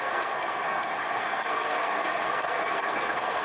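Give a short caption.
Antique Essex hot-air (Stirling) engine running steadily on a propane torch flame.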